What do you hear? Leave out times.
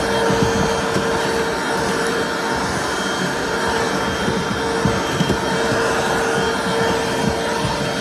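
Vacuum cleaner running steadily while hoovering a car's interior: a continuous rushing hum with a steady whine, broken by occasional small knocks and clicks.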